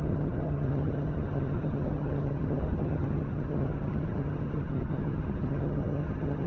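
Riding a motorcycle at speed: wind rushing over the microphone mixed with engine and road noise, a steady dense rush with no change.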